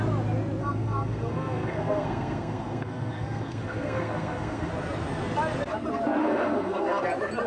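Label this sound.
traffic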